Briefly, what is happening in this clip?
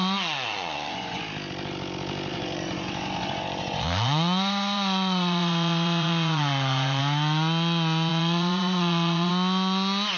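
Gas chainsaw cutting wood: three long bursts at full throttle, its pitch dipping and recovering as the chain bites, with the engine dropping back to idle between cuts.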